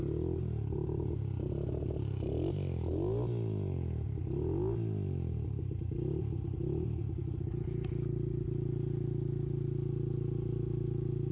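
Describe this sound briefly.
Honda XR70's single-cylinder four-stroke engine, newly fitted with an 88cc big bore kit, running on choke on its first start since the rebuild.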